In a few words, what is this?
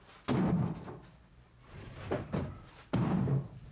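firewood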